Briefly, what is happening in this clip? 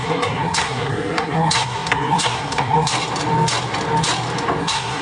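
Power hammer striking a red-hot steel axe blank between its dies: repeated sharp blows in quick, irregular runs, over the steady hum of the running machine.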